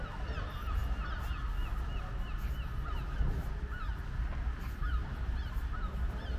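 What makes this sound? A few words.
birds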